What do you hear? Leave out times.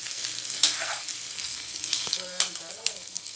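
Beef tripe sizzling as it fries in oil in a dark nonstick pan, stirred with a silicone spatula that scrapes and clicks against the pan now and then. The pieces are being fried down dry until dark and crisp-edged.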